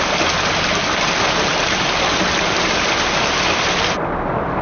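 Steady hiss of rain with faint pattering drops. A little after four seconds it cuts off abruptly, leaving a duller low rumble.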